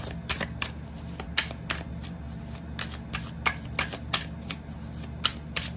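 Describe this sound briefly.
Tarot deck being shuffled by hand.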